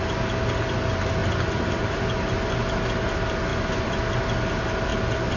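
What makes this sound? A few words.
carriage clock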